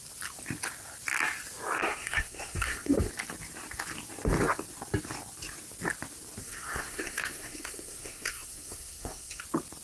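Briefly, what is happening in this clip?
Close-up mouth sounds of a person eating rice with potato masala curry by hand.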